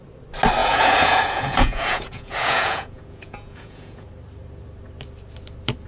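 Hands handling small objects: a sharp click, a second of rustling, a second sharp click, two more short bursts of rustling, and one more click near the end.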